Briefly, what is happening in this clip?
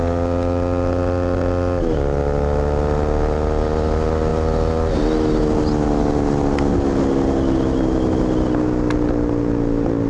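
Single-cylinder engine of a Bajaj Pulsar NS200 running loudly through a newly fitted aftermarket exhaust.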